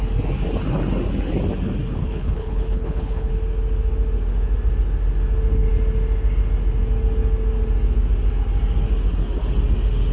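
Ferry's engines running: a steady low rumble with a constant mid-pitched hum, and a brief swell of rushing noise about half a second in.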